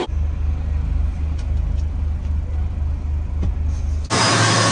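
A low, steady rumble like a vehicle in motion heard from inside, lasting about four seconds and starting and stopping abruptly at cuts. It is framed by chatter before and by loud hissing noise with speech near the end.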